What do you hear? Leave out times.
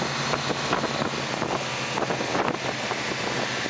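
Twin Mercury MerCruiser V8 sterndrive engines of a Donzi 33 ZX powerboat running under way, with wind buffeting the microphone and rushing water from the wake.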